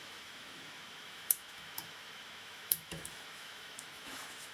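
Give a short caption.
Small fly-tying scissors snipping through poly yarn on a caddis fly, about eight sharp snips at irregular intervals over a faint steady hiss.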